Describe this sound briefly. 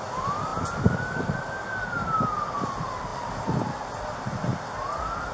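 Emergency siren wailing.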